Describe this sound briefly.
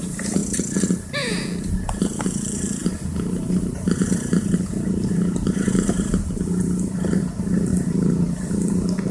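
Mother cat purring steadily while her newborn kittens nurse.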